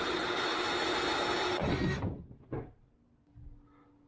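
Cordless drill boring a hole through a plastic kayak hull wall, running steadily for about two seconds and then stopping with a short knock.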